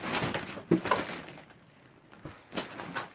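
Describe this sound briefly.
A hard-shell suitcase being packed and shut: rustling of the stuffed contents and plastic bags, with irregular knocks and thumps as the lid is closed and pressed down.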